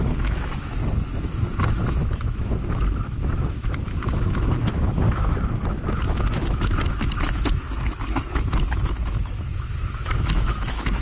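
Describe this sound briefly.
Mountain bike descending a rocky dirt track: tyres rolling over loose stones, with frequent sharp clicks and rattles, under a heavy rumble of wind buffeting the microphone.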